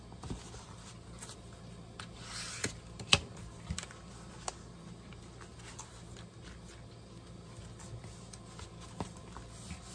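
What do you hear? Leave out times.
Paper and card being handled and smoothed by hand: soft rustles and light scattered taps and clicks.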